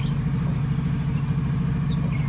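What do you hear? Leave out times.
Steady low mechanical hum with a fast even flutter, like an engine idling, with a few short high chirps over it.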